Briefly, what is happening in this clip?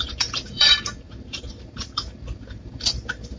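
A person biting and chewing food close to the microphone. There are a few crisp crunches.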